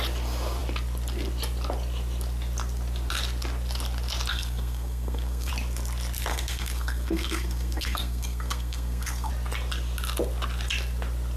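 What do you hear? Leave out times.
Close-up chewing and crunching of crispy pata, deep-fried pork knuckle, with scattered crackles and wet mouth sounds as two people bite into it, over a steady low hum.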